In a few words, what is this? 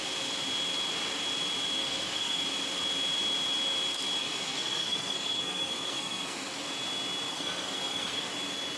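machinery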